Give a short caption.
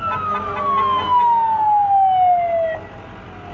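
Fire truck sirens wailing in long sweeps that rise quickly and fall slowly, more than one siren overlapping.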